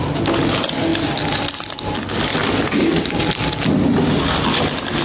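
Plastic biscuit wrappers crinkling and rustling as packs are handled, an irregular run of crackles.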